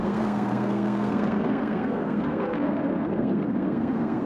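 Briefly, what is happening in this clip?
Eurofighter Typhoon fighter jet flying a display pass, its twin jet engines giving a loud, continuous roar.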